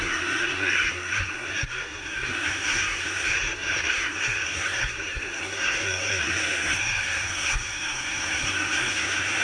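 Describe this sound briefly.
Tri-hull race boat's engine running hard, heard from on board over a constant rush of wind and water.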